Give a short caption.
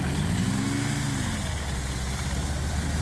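Microlight aircraft propeller engines running, one after another.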